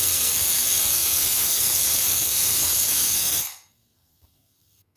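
Pressure cooker whistle venting steam: a steady, loud hiss, the sign that the cooker has come up to pressure. It cuts off suddenly about three and a half seconds in.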